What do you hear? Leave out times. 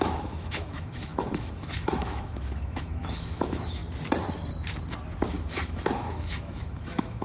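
Tennis balls struck by racket strings in a baseline rally on a clay court: sharp pops.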